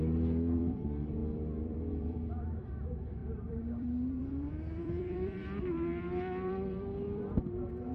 Unit 3 Within Snetterton Circuit, W Harling Rd, Norwich, United Kingdom - BSB 2001 ... Superbikes ... Race 2 ...
BSB 2001 ... Superbikes ... Race 2 ... one point stereo mic to minidisk ... commentary ...